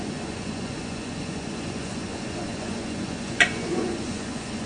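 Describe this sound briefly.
Handling of a wooden monochord box as it is turned over.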